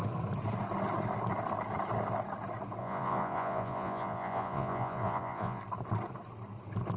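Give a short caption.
Mountain bike descending a rough dirt trail, heard from a camera mounted on its handlebars: continuous rattling and knocking of the bike over bumps, over a steady low rumble.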